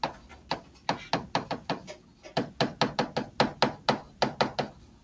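Stylus writing on a tablet screen: a quick, irregular run of light tapping clicks, about four or five a second, as the words are handwritten.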